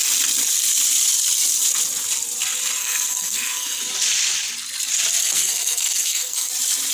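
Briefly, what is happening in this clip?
Garden hose spraying water in a steady hiss, the stream splashing onto the steel bucket and boom of a JCB backhoe.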